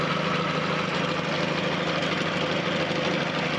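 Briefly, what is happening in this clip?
1957 Kiekhaefer Mercury Mark 75 straight-six two-stroke outboard motor running at a steady, unchanging pitch.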